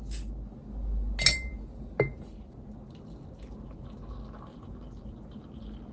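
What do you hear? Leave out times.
Making coffee at a desk.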